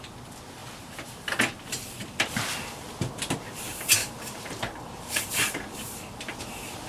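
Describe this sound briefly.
An Andersen 3000 storm door being shifted and held in the entry door opening: a string of irregular knocks, taps and light rattles as its frame bumps against the door frame.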